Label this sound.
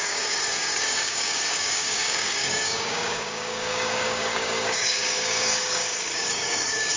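table saw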